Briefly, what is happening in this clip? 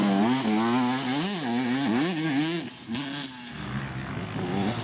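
Off-road dirt bikes riding a dirt track, their engines revving up and down with throttle and gear changes as they pass.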